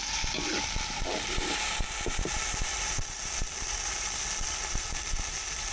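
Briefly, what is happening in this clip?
Curry masala sizzling in oil in a steel pot over a wood fire, with a steel skimmer scraping and clinking against the pot as it is stirred, many sharp knocks over a steady hiss.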